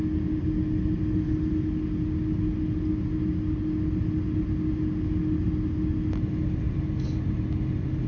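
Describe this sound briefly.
Cabin noise of an Airbus A330-300 taxiing: the jet engines run at a steady low power under a deep rumble, with one constant droning tone and no spool-up.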